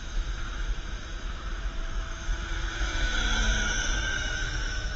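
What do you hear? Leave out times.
Radio-controlled model helicopter flying.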